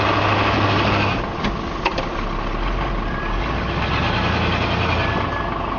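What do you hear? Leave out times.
Engines of a plow truck and an old Caterpillar motor grader running steadily.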